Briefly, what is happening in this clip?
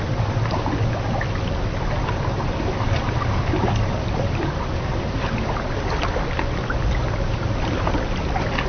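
Lake water lapping and trickling at the water's edge, a steady wash full of small splashes and drips.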